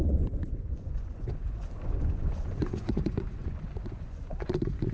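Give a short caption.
Wind buffeting the microphone of a fast-moving action camera, a heavy rumble that swells and eases, with scattered rattling clicks and knocks as it travels over a rough dirt trail.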